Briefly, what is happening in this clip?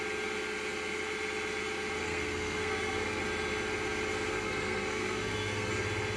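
Versatile 365 tractor's Cummins diesel engine running steadily under light load, heard from inside the cab while the tractor drives slowly, with a steady whine over the low engine note.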